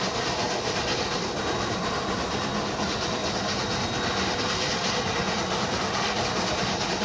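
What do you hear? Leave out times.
Three-truck Shay geared steam locomotive hauling open narrow-gauge passenger cars upgrade.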